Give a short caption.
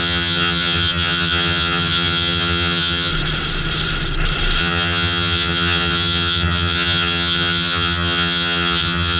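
Car driving along a road, heard from inside: a steady drone of engine and tyre noise.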